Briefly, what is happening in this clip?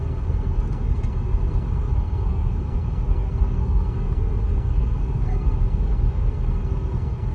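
Steady low rumble of a car driving on a dirt road, heard from inside the cabin: tyre and engine noise.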